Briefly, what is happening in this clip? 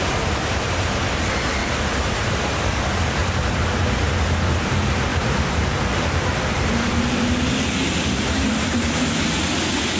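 Steady hiss of factory hall noise.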